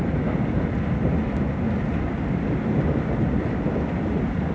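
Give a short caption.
Steady low rumble of the ferry Superfast XII under way as the ship moves slowly past on departure.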